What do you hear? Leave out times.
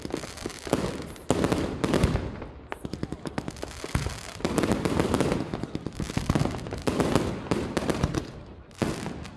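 Aerial fireworks display: shells bursting in a dense run of bangs and crackles.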